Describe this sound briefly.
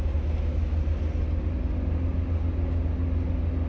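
Interior sound of a Volvo B7TL double-decker bus on the move: its Volvo D7C six-cylinder diesel and drivetrain running in a deep, steady drone. There are a few brief clicks and rattles from the body.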